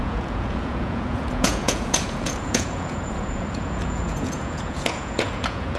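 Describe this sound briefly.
Sharp clicks and slaps of an honour guard's rifle drill and boot heels striking stone paving, coming in several short clusters of quick strokes. They sound over a steady low rumble of city traffic.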